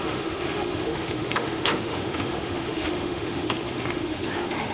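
Skewered sausages, fish cakes and beef balls deep-frying in hot oil: a steady sizzle, with a few sharp clicks.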